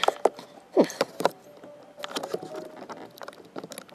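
Irregular clicks, rattles and scraping of plastic and metal as the finned blower motor resistor of a Honda CR-V is wiggled and pried out of its mounting in the heater housing, with a couple of brief squeaks.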